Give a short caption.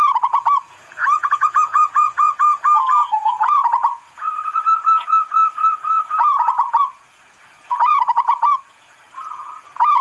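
Zebra dove (perkutut) cooing in repeated phrases, each made of quick stuttering notes and falling notes that end in a longer held note, with short pauses between phrases.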